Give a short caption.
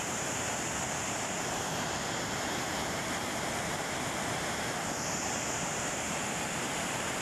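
Swollen rainy-season rapids rushing over rocks, a loud, steady wash of water noise.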